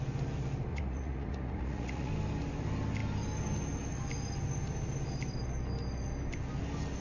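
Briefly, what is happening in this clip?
A vehicle's engine running steadily as it drives along a wet concrete road, with a low hum and road noise.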